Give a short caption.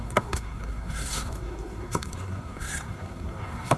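Cleaver cutting cucumber on a wooden chopping block: about five sharp, irregular knocks of the blade striking the wood.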